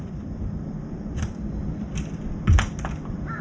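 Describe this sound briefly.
Young crow's beak pecking at cat food in a steel bowl and tray: a few sharp clicks.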